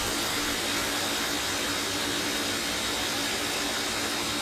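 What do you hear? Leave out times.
Steady hum and hiss of background room noise, with three soft knocks.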